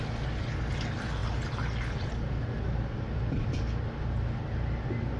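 Water poured into a pot of fish curry, splashing steadily for about three seconds. A single sharp clank comes about three seconds in, over a steady low hum.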